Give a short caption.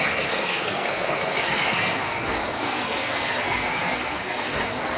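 Snack-chip production line machinery running, a steady mechanical clatter and hiss.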